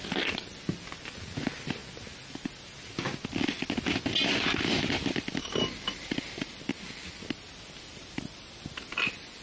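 Irregular rustling and light clicks from someone moving about and handling things, with a longer, louder rustle about three and a half to four and a half seconds in and a single sharper click near the end.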